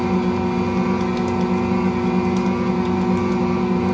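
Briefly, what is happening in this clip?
Electric stand mixer running steadily, its rotating bowl and dough roller kneading stiff bread dough.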